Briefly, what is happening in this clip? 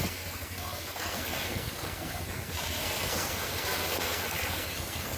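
Small sea waves washing onto the shore, with wind rumbling on the microphone.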